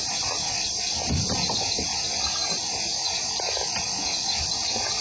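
Steady night chorus of insects such as crickets, a continuous high shrill hiss, with a few short low thumps, the loudest about a second in.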